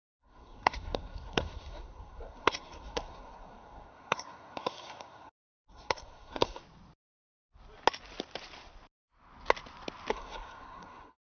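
Softballs smacking into a catcher's mitt and gear and hitting the dirt during blocking drills: a string of sharp single smacks, in short stretches broken by sudden cuts to silence.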